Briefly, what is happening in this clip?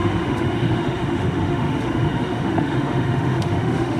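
Steady rumble of road vehicles and engines from a street at night.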